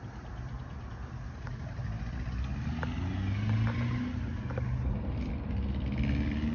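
Car engine running with a deep, low rumble that grows louder, its pitch rising twice as the engine speed climbs.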